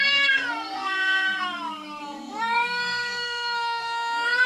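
Cat yowling in long, drawn-out warning calls, two of them back to back, the second rising in pitch near the end. This is a defensive standoff between a mother cat and a tomcat.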